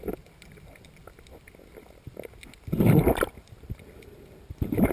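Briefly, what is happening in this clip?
Water sloshing and gurgling around an action camera's waterproof housing at and below the surface.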